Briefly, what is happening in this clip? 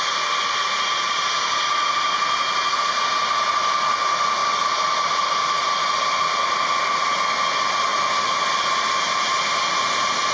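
Boeing B-52H's eight TF33 turbofan engines running at taxi power: a loud, steady high whine over a rushing hiss.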